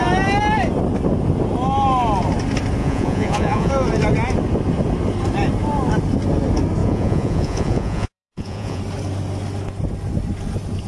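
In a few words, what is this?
boat engine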